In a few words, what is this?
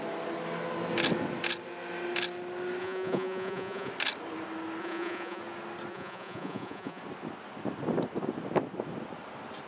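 camera shutter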